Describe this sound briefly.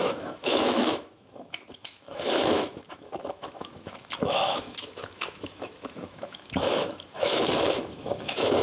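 A person slurping wheat noodles from a bowl of soup noodles.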